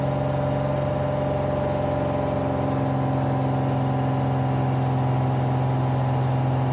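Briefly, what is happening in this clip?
Single-engine propeller aircraft heard from inside the cockpit in a climb: a loud, steady engine-and-propeller drone with a constant hum.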